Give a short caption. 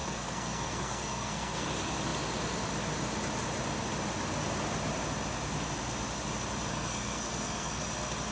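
A heavy machine's engine running steadily.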